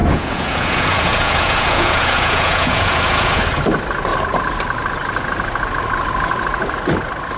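A car's engine running amid street traffic noise as it draws up. A car door unlatches with a sharp click about three and a half seconds in and shuts with a thud about six and a half seconds in, while a steady high tone holds through the second half.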